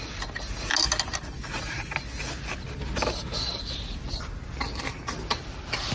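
Hands pressing dashboard plastic trim around a car stereo head unit: one sharp plastic click about half a second in, then faint rubbing and handling of the plastic.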